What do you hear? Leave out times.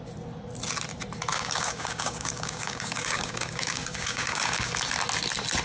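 Waxed-paper wrapper of a 1987 Topps baseball card pack crinkling and tearing as it is peeled open by hand.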